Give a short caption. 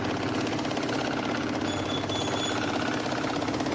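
DZ-52 mattress border-tape machine running.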